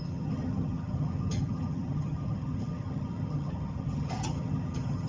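Steady low hum of kitchen machinery, with a few light clinks of a metal spoon against a small glass.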